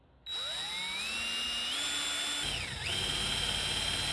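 Cordless drill spinning a 5/8-inch spade bit into a wooden board. The motor starts about half a second in and winds up in pitch. About two seconds later the bit bites into the wood with a low rough chatter, the motor dips briefly under the load, then runs steady while cutting.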